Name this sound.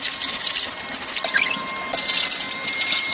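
broom scrubbing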